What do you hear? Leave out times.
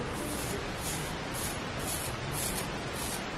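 Plastic comb raking through short, coily hair groomed for 360 waves.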